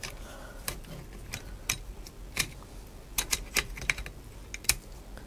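Scattered small clicks and light knocks of hard plastic and metal parts as a DJI Zenmuse X5 gimbal camera is handled and offered up to the Osmo handle's mount.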